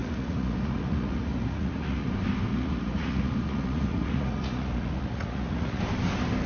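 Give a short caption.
Steady low drone of a ship's engines and machinery in heavy seas, with a hiss of wind and sea over it and a few faint ticks.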